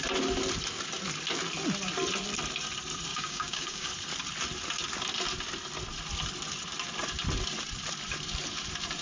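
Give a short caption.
Water, mud and small fish being shaken out of a bamboo fish trap into a plastic basin: a dense wet crackle of many small clicks and splashes.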